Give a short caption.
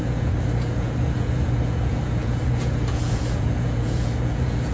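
Steady low hum in a small room, with a few faint scrapes and taps of a small Allen wrench being worked at the elevator servo screw inside a foam model glider's fuselage.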